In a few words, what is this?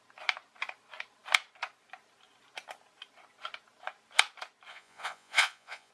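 remote control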